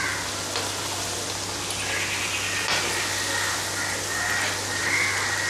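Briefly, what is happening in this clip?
Pieces of cake dough deep-frying in hot oil in a pan: a steady sizzle and bubbling. A slotted spoon stirs them and makes a few light clicks against the pan.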